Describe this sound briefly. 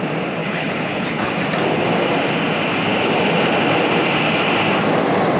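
Seoul Subway Line 2 electric train running through an underground station without stopping, heard behind closed platform screen doors: a rushing rumble of wheels on rails that grows louder as the train comes alongside.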